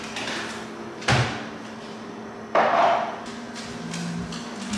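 Two sudden knocks about a second and a half apart, the first with a low thump, over a faint steady hum.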